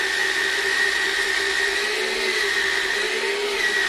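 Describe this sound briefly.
Yonanas frozen-dessert maker's motor whining steadily as frozen bananas and berries are pushed down its chute with the plunger, its pitch dipping briefly now and then.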